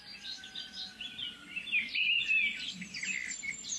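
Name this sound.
bird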